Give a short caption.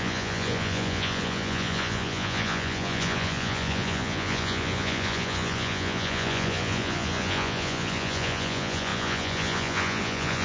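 Steady rain falling on a flat concrete rooftop, an even hiss of drops that holds the same level throughout.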